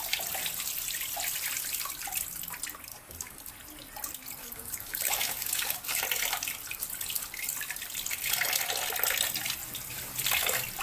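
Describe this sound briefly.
Water running from a tap into a sink, splashing unevenly and coming and going in swells.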